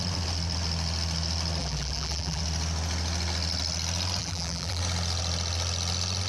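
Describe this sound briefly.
1961 Bantam T-350 cable excavator running steadily while digging, its engine note shifting a few times as the hoe bucket digs, lifts and swings back. A high whine comes and goes a few times over the engine.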